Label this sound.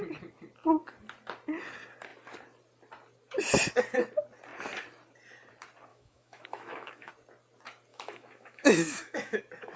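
laughter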